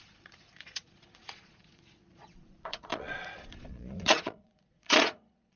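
Tool and hardware noise from work on a van's battery bank and its cables: scattered clicks and knocks, then a busier stretch of mechanical noise with two short loud bursts about four and five seconds in.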